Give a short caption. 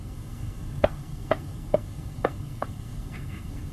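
Small carved wooden figures being handled and set down, giving a series of light wooden clicks and knocks, about eight, unevenly spaced, the last few fainter.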